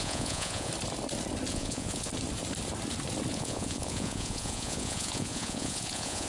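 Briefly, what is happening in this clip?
Wildfire burning through forest undergrowth: a steady rushing noise of flames with frequent sharp crackles and pops.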